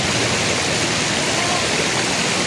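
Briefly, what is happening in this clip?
River water rushing and babbling steadily over stones, an even, unbroken wash of noise.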